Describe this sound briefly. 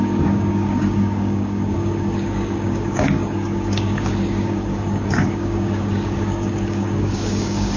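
Knife cutting and scoring raw chicken on a cutting board: wet squishing of the meat and scattered sharp knocks of the blade against the board, over a steady low hum in the background.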